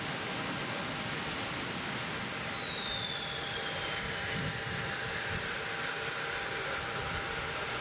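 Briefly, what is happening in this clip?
Learjet 31A's Garrett TFE731 turbofan engine running on the ground.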